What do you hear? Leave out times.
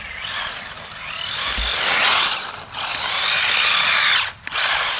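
Tamiya DF-03 Dark Impact electric 4WD RC buggy's motor and drivetrain whining, rising and falling in pitch as it speeds up and slows down several times.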